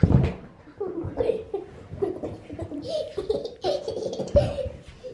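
Young child laughing in repeated bursts while playing, with a couple of thumps of a ball on the floor, one at the start and one about four and a half seconds in.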